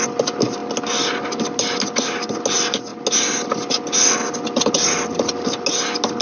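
Plastic squeegee scraping over vinyl on a glass cutting board in repeated short swishing strokes, with small clicks, smoothing the vinyl down. A faint steady hum lies underneath.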